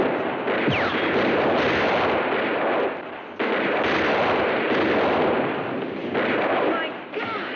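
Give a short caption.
Heavy gunfire in a film shootout: shot after shot in rapid, near-continuous succession.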